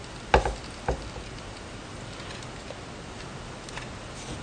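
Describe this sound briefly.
Sardine-tin pop-pop steam boat being nudged by hand in a bowl of water.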